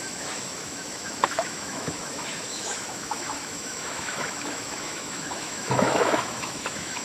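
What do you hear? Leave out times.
Giant otters calling while feeding over a steady high drone of rainforest insects.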